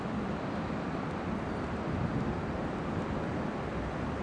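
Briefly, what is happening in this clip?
Steady jet noise from an Airbus A321-231's two IAE V2500 turbofans at approach power, heard from a distance on final approach.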